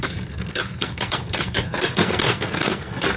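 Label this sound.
spinning top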